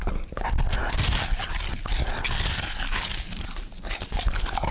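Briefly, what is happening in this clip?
Large dog crunching and chewing food close to a microphone, a steady run of bites and crunches throughout.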